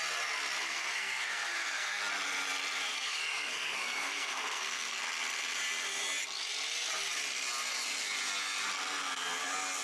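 Angle grinder with a cut-off disc cutting through a pickup bed's sheet-metal wheel tub, running steadily under load with a brief dip about six and a half seconds in.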